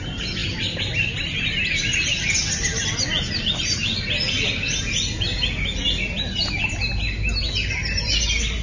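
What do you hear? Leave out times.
Many caged green leafbirds (cocak hijau) singing at once, a dense, continuous chorus of overlapping high chirps and warbled phrases.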